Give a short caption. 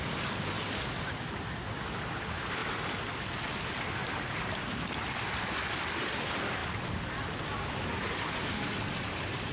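Sea water washing against the pier, the noise swelling a couple of times, with wind on the microphone.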